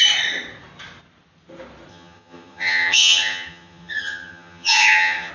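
Red lories screeching: four loud, harsh calls, one at the start and three more between about two and a half and four and a half seconds in.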